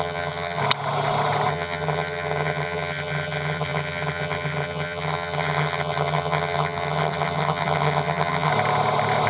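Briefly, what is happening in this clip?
Honda CBR929RR's inline-four engine pulling at speed on track, its pitch slowly rising and falling with throttle and gear changes.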